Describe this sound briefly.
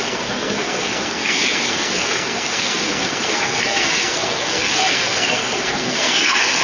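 Steady rushing wash of a swimming pool's water moving and lapping, with faint distant voices of other bathers now and then.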